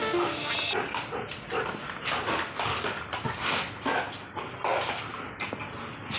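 German shepherd mouthing and chewing a green rubber toy, giving a string of irregular short sounds, the loudest about five seconds in.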